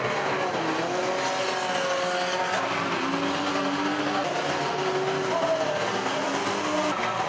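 Several banger race cars' engines revving at once, their pitches rising and falling unevenly, mixed with tyre squeal and skidding on the track.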